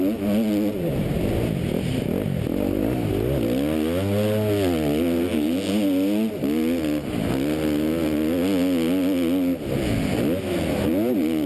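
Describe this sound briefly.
A KTM MX2 motocross bike's engine heard close up from the rider's helmet, racing.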